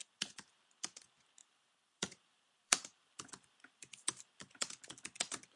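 Keystrokes on a computer keyboard typing a short sentence: a few spaced taps at first, then quicker, denser typing over the second half.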